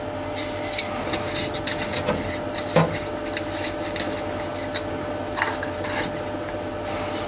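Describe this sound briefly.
Small metal parts of a toilet ball-tap fill valve being handled and taken apart by hand and with a screwdriver, to replace its washer: scattered clicks, taps and short metal scrapes.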